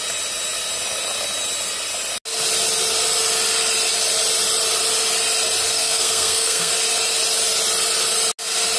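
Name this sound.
hand mixer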